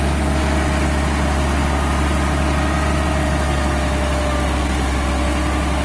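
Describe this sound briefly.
Massey Ferguson 2680 tractor's diesel engine running steadily.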